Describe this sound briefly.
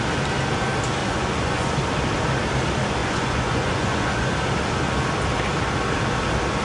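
Steady rushing roar with a low hum underneath: the gas burners and ventilation of a glassblowing hot shop running continuously.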